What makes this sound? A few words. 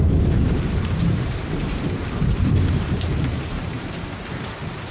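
thunderstorm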